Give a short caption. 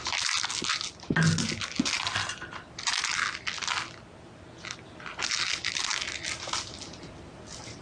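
Irregular bursts of scratchy crinkling and rustling, about six short clusters with quiet gaps between them.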